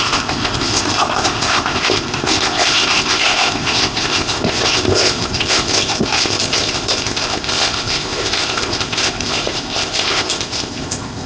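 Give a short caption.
Paper plans crinkling and rustling in the hands, with many small irregular crackles and ticks, as the paper is worked free of a glued balsa-stick rudder frame.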